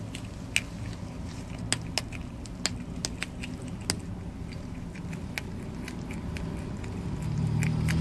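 Prairie dog biting and chewing dry, uncooked instant ramen noodles: faint, irregular crisp crunches and clicks of its teeth on the hard noodle pieces.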